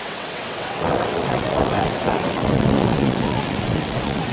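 Thunder rumbling over steady heavy rain. The rumble sets in about a second in, swells around the middle and is easing near the end.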